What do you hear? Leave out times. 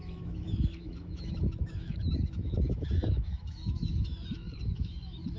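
A flock of gulls calling over the water: many short, overlapping high calls, with an uneven low rumble of wind on the microphone underneath.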